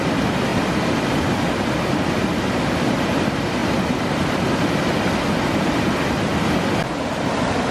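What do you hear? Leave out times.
A mountain river rushing over rocks and small falls.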